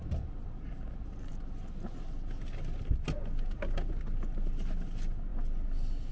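A car in motion: a steady low rumble of engine and road noise, with a few faint knocks.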